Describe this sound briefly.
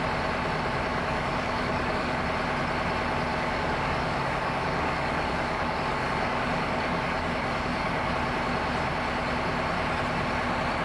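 Diesel locomotive engine idling steadily while the loco turns on a turntable.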